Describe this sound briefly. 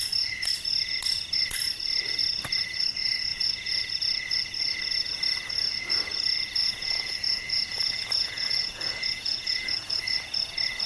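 A steady, pulsing chorus of night insects, crickets by their trill.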